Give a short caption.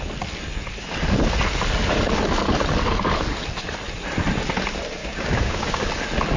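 Mountain bike riding fast down a dirt forest trail: tyres rolling over dirt and roots, with the bike knocking and rattling over bumps at irregular moments. Wind rushes on the microphone.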